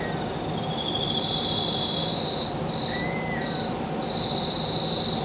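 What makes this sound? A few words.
cricket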